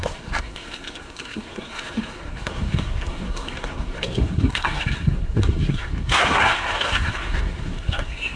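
Water sloshing and splashing as aloe vera leaves are swirled by hand in a stainless-steel washing tank, under a low rumble and scattered clicks, with one louder burst of noise about six and a half seconds in.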